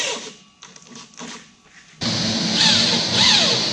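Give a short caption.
Electric drill driving screws into the MDF panels of a subwoofer box, in a series of short bursts whose pitch falls as each one winds down.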